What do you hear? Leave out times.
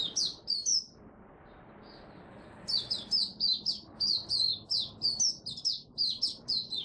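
Caged white-eye (mata puteh) singing.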